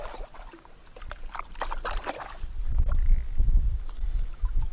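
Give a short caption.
Water splashing and sloshing, with many small clicks and knocks, as a freshly caught brook trout is handled in a landing net beside an inflatable pontoon.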